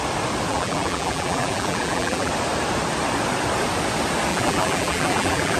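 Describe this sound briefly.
River rapids.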